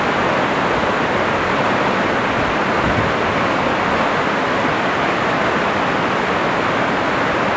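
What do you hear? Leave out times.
Steady rushing of a fast river pouring over whitewater rapids.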